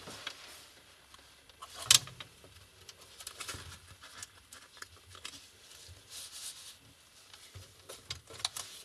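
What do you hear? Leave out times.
Gloved hands handling a laptop LCD panel: scattered light taps, clicks and rustles as the panel is settled into the lid and its cable connector is worked at.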